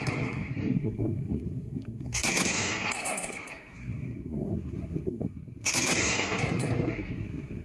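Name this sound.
automatic rifle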